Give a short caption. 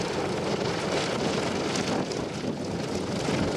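Grumman F7F Tigercat's twin Pratt & Whitney R-2800 radial engines and propellers.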